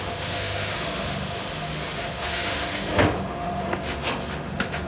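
Steady low outdoor rumble with a faint constant hum, broken by a single sharp knock about three seconds in and a few light clicks after it.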